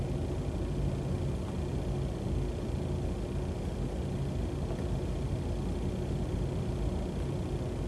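Steady room tone: a constant low rumble and hum with a faint steady tone over it, with no events standing out.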